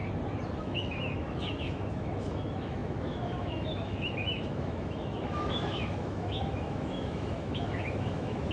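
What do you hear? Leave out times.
Chinese (light-vented) bulbul calling: repeated short, sharp chirps and brief warbled phrases, over steady low background noise.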